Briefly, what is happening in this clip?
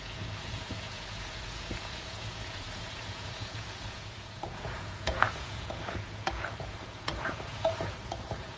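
Chicken pieces frying faintly in a wok, a steady low sizzle.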